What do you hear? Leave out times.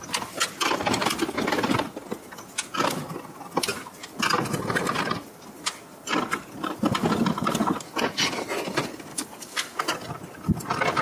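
Motherboard screws being undone with a screwdriver inside a steel PC case: irregular small metallic clicks and scrapes.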